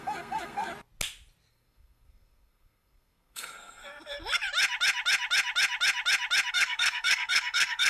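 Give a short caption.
Loud looped audio played over the recording.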